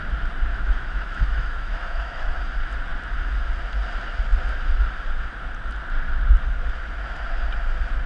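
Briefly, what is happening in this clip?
Wind rushing over the microphone of a skier's head-mounted camera during a downhill run, with a low rumble and the steady hiss and scrape of skis sliding on packed snow.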